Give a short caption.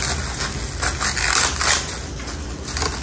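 Plastic wrapping being crinkled and pulled off a new RC crawler truck.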